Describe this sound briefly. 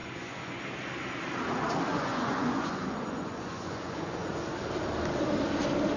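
Street traffic.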